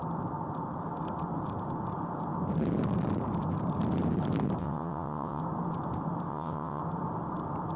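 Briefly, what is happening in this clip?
Ford Mondeo Mk3 heard from inside the cabin: a steady hum of engine and road noise with a low steady engine tone.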